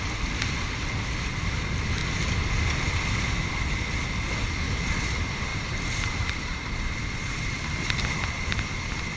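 Whitewater rapids rushing around an inflatable raft while the crew paddles, with wind rumbling on the action-camera microphone. A few light clicks near the end, and a faint steady high whine.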